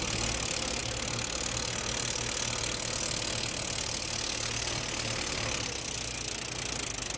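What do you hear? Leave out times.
Diesel engines of two tractors running under load as one tows the other, with its loaded sand trolley, out of deep sand.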